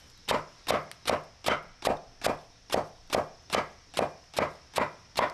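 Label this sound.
chopping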